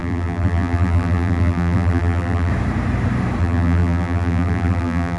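KDK KB30E 12-inch table fan running steadily on its top speed (speed 3). The blades make an even rush of air over a steady low hum.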